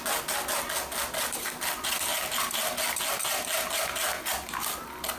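Metal spoon scraping round a fine stainless-steel mesh strainer, pressing blended apple and mustard-green pulp through to extract the juice: a rapid rasping, about four to five strokes a second, stopping shortly before the end.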